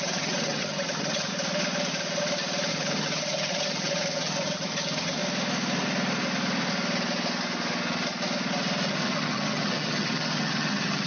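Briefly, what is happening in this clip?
Auto-feed wood chunker running, its engine going steadily with the cutter disc turning, a constant mechanical hum and rattle with no distinct chopping strikes.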